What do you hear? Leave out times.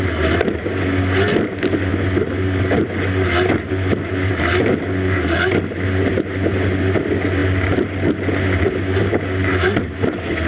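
Racing powerboat's outboard motor running steadily at high revs, with the constant rush of spray and wind.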